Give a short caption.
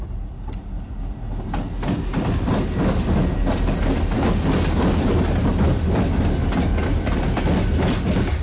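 Diesel freight locomotive approaching on the adjacent track.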